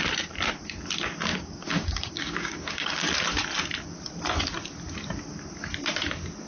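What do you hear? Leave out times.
Plastic fish bag crinkling and rustling as it is handled, with irregular light clicks and crackles.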